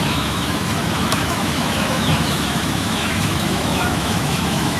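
Steady low outdoor background noise with a few short, falling bird chirps in the middle, and one sharp click a little over a second in.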